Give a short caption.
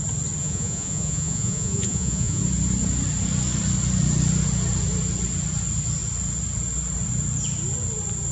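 Insects droning steadily on one high, unbroken pitch, over a constant low rumble, with a few faint short chirps or calls now and then.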